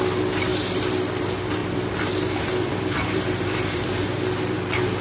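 Shrimp in sweet chili sauce sizzling in a hot nonstick pan, with a few light clicks of the spatula, over a steady low hum.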